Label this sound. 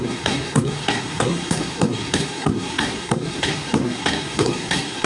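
hammer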